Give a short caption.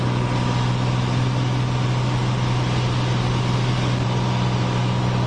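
Piper PA-32 Cherokee Six's six-cylinder piston engine and propeller, a steady low drone heard inside the cabin in flight.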